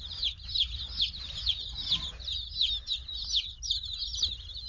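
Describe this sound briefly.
A flock of baby chicks peeping nonstop, a dense chorus of short, high, falling chirps, over a steady low hum.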